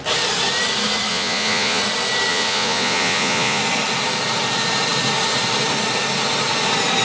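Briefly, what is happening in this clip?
Ridgid cordless drill boring a hole through the metal casing of a microwave oven.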